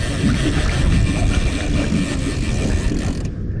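Conventional level-wind fishing reel being cranked steadily while reeling in a hooked blue catfish, its gears whirring and clicking over a steady low rumble of wind and boat. The high hiss drops away suddenly near the end.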